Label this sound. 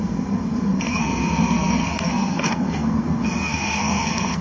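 camera zoom motor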